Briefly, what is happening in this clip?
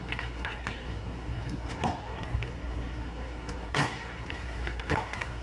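A cardboard shipping box being opened by hand: irregular sharp cracks, rips and scrapes as the top flaps are pulled loose and folded back.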